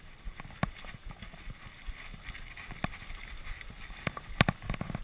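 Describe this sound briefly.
Mountain bike rattling and clattering over a rough dirt trail, with a steady rush of tyres over dirt and leaves and frequent sharp knocks from bumps and roots.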